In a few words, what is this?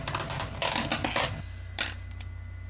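handling clatter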